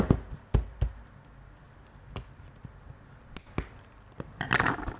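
A sticker parcel being handled: a few sharp taps and low knocks in the first second, a couple of faint ticks, then short bursts of packaging rustle near the end.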